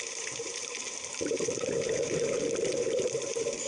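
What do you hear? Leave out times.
Scuba diver breathing through a regulator underwater.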